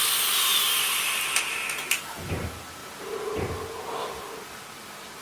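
Sub-ohm e-cigarette dripper, its coil at about 0.25 ohms and 39 watts, fired during a long draw: a loud hiss that slowly fades over about three seconds. Softer breathy exhaling follows, with a short low hum about three seconds in.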